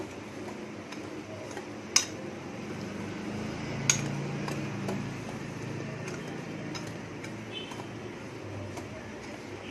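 Metal wire whisk stirring dry semolina and sugar in a ceramic bowl: a soft scraping rustle, with a few sharp clicks where the whisk knocks the bowl.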